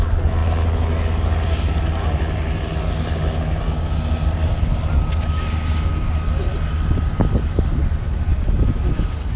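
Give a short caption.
Propeller aircraft engine running at a steady pitch, a continuous low drone, with people's voices over it.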